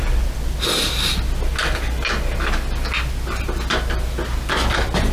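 Scattered light clicks and clinks of hand tools and small metal bike parts being handled at a workbench, with a longer, louder scrape about half a second in.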